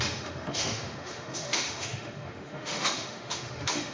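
Foosball in play: irregular sharp clacks as the ball is struck by the player figures and the rods knock, several half a second in places, over a steady background murmur of hall chatter.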